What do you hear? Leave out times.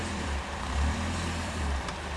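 Rock buggy's engine pulling at low speed as it crawls over boulders.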